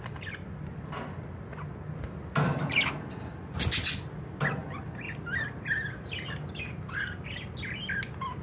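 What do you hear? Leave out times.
Pet budgerigars (parakeets) chirping and chattering in irregular bursts.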